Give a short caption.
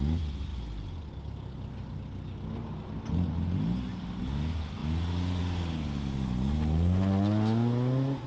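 Sports car engines idling and revved in repeated short blips, the pitch climbing and falling back each time.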